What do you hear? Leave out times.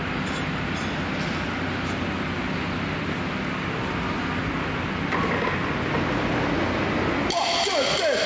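Indistinct voices over a steady rushing background noise, with no clear strikes or rhythm.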